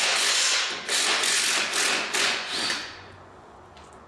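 Cordless impact driver with a 5/8 socket hammering the U-bolt nuts off a golf cart's rear leaf spring. It runs in about three bursts over the first three seconds, then stops.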